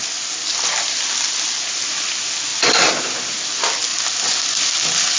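Sliced onions, ginger, garlic and curry leaves sizzling in hot oil while a wooden spatula stirs them. The spatula scrapes and knocks against the pan a few times, loudest about three seconds in.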